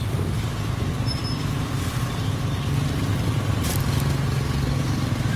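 Car engine idling steadily as a low hum, with a couple of faint knocks about one and a half and three and a half seconds in.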